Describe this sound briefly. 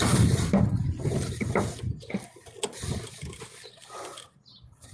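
Handling noise under a car: a shop rag rubbing and wiping.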